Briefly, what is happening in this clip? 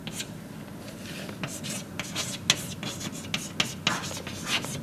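Chalk writing on a blackboard: a faint run of quick, irregular taps and short scratches as letters are written.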